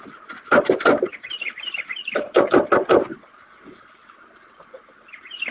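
Sponge with cleaning clay scrubbing a stainless steel grill shelf in short bursts of strokes. Small birds chirp briefly in the background.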